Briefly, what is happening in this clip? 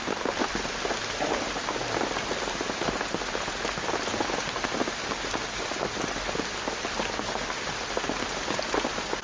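Steady rain falling, with many separate drop hits standing out from the hiss.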